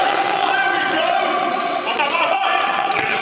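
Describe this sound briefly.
Basketball game in an echoing sports hall: players' shouts and calls over one another, with the ball bouncing on the court floor.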